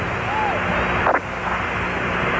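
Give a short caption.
Steady hiss with a low hum from an open air-to-ground radio loop between transmissions.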